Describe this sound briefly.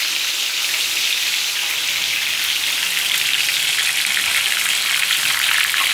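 Coated soya chunks deep-frying in hot oil.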